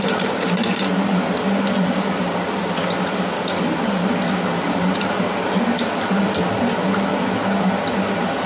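Hands eating rice and curry from steel plates: soft squishing and scattered small clicks over a steady background hum, with one sharper click about half a second in.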